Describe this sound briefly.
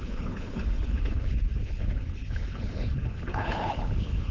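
Wind buffeting an action camera's microphone over the rumble of mountain bike tyres rolling on a dirt trail.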